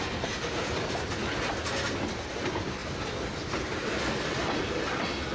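Freight train cars rolling past on the rails: a steady, loud rumble of wheels on track with repeated clicks as the wheels pass over rail joints.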